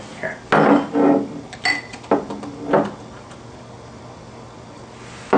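A glass set down hard on a table with a sharp knock about half a second in, followed by a few lighter clinks of glass.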